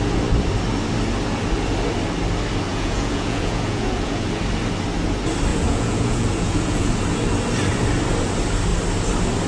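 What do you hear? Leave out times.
A steady background hum throughout.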